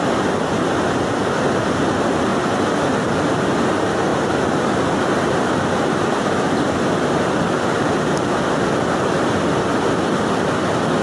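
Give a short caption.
Steady rushing of river water at a weir, unbroken and even in level.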